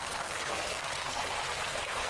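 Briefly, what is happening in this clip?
Steady, unchanging rushing noise like running water, mostly hiss with little low end.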